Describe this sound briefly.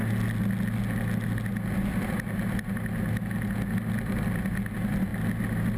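John Deere D140 lawn tractor's engine running steadily under load while its front-mounted snowblower throws snow out of the chute.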